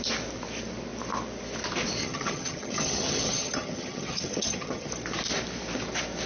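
A dog moving about on carpet and picking up a plush toy: scattered light clicks and soft rustling.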